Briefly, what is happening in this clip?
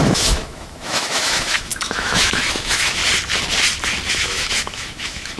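Close-miked ASMR eating sounds: loud crunching bites and chewing in several bouts.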